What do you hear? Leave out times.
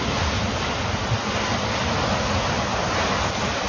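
Flooded river rushing past below a bridge, a loud steady wash of water noise.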